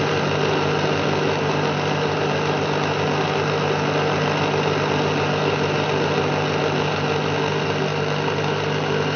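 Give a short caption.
Benchtop mini milling machine running steadily.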